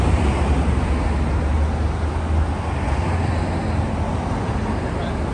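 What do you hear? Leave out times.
Street traffic noise with a steady low rumble and wind buffeting the microphone.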